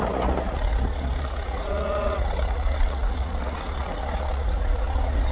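Large engine or heavy machinery running with a steady low rumble. A brief pitched sound comes in about two seconds in.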